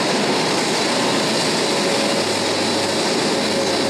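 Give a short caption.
Airbus A380's jet engines running at taxi power: a steady rushing noise with thin, faint whines that come and go.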